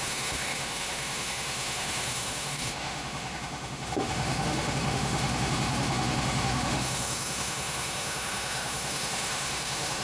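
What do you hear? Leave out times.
Homemade bandsaw mill running steadily while its blade rips teak into boards, with a high hiss during the cut.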